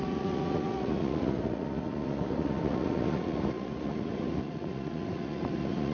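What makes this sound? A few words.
RC plane motor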